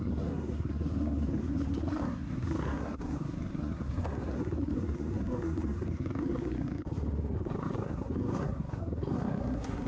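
Kawasaki dirt bike engine running close up at low speed, the throttle blipped a few times, so it rises and falls in pitch.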